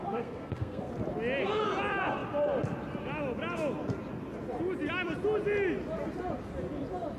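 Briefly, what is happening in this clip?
Pitch-side sound of a football match: several voices shouting and calling over each other.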